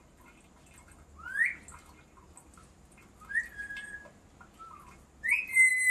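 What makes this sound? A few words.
lory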